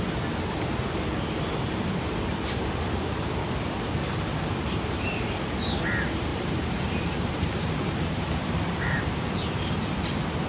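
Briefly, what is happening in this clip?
Steady, high-pitched drone of insects in chorus, unbroken throughout, with a few faint short chirps now and then.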